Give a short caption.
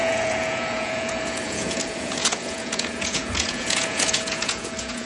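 Vacuum cleaner motor running with a steady whine while it sucks up shiny confetti debris from carpet, the pieces rattling and clicking through the head in irregular bursts.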